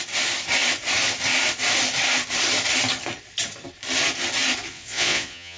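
Handsaw cutting through a foam block, back-and-forth strokes at about two to three a second. After about three seconds the strokes grow weaker and sparser, and they stop shortly before the end.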